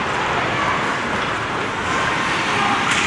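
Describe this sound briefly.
Ice hockey rink ambience during play: a steady wash of noise in the rink.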